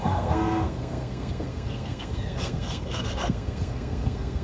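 Goose honking twice, about a second apart, each honk about half a second long, over a low steady hum and scattered rustling.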